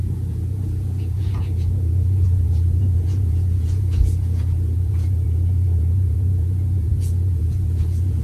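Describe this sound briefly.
A steady low hum of room noise.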